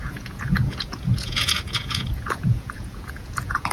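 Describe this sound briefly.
Cat chewing and crunching dry kibble, faint and irregular.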